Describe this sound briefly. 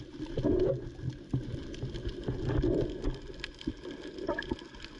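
Muffled underwater sound from an action camera in its waterproof housing while snorkelers swim: water sloshing and bubbling with irregular small clicks.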